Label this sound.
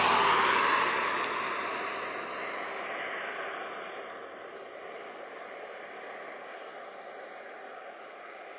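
road vehicle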